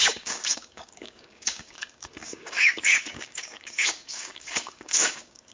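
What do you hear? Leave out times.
Close-miked eating along a cooked tilapia's backbone held to the mouth: chewing, crunching and mouth sounds in irregular loud bursts with short pauses between them.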